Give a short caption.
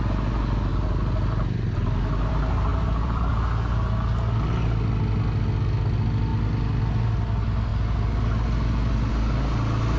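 Motorcycle engine running steadily while under way, its pitch slowly rising and falling with speed.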